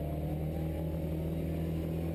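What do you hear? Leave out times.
Off-road vehicle's engine running at a steady travel speed, a loud drone that holds nearly one pitch, heard from the cab behind the windshield.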